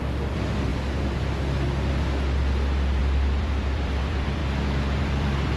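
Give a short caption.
Harbour ferry's engines running steadily under way, a low drone with a faint higher hum that comes and goes, over the rush of the churning wake and wind.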